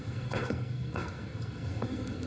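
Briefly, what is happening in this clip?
A knife slicing large green chilies on a wooden cutting board.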